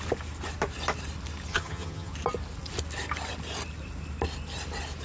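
Large kitchen knife cutting raw meat on a thick wooden chopping board, the blade knocking on the wood in several sharp, irregularly spaced strikes.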